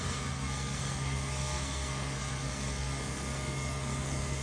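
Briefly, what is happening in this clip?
Small electric pump of a hand-carried battery-powered sprayer running with a steady hum while it sprays liquid through the wand.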